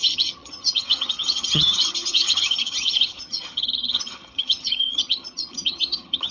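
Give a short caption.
European goldfinch singing: a fast, continuous twitter of high chirps and trills with only brief pauses.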